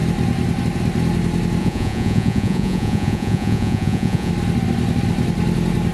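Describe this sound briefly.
A 600cc motorcycle engine idling steadily on fuel vapour from a homemade gasoline bubbler, its gasoline warmed in a pan of hot water so it keeps vaporizing and the idle holds.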